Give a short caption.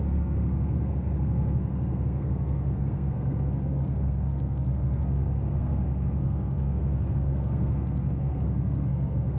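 Heavy truck's diesel engine running steadily while cruising, with tyre and road noise, heard from inside the cab as a constant low drone.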